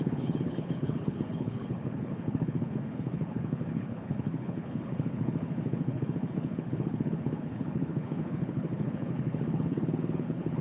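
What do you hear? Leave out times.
Motorbike and car engines idling in stopped city traffic.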